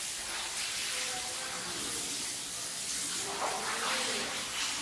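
Steady hiss of running water echoing in a tiled room, with faint voices in the background.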